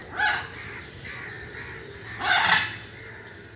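Two loud, harsh bird calls: a short one about half a second in and a longer one about two and a half seconds in, over faint steady chattering of other birds.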